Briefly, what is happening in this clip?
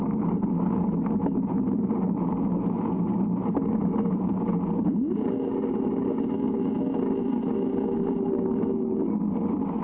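A vehicle's motor running continuously.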